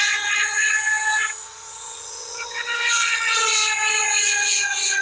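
Small motor of a cordless handheld chainsaw sharpener whining steadily as its grinding stone files the cutters of a saw chain, with a gritty grinding over it. The grinding stops a little after one and a half seconds in and picks up again about a second later while the motor keeps running.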